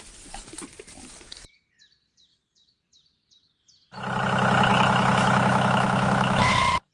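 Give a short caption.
Loud steady engine sound with a fast pulse, like a small diesel running.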